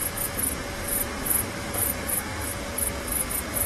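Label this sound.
crickets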